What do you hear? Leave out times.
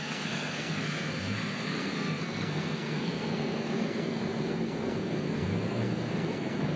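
2013 Camaro ZL1's supercharged 6.2-litre LSA V8, with a road-race rough-idle cam, headers and Magnaflow exhaust, at the top of a wide-open chassis-dyno pull.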